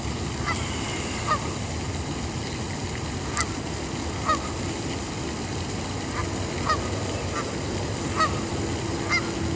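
Geese honking, single short calls repeating every second or so over a steady background hiss.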